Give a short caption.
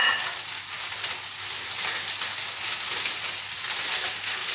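Fork and knife clicking and scraping on a plate while cutting lasagna, with chewing, over a steady hiss.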